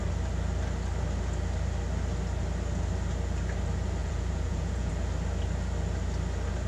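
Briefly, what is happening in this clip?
Steady low hum with an even hiss over it, unchanging throughout, with no distinct events.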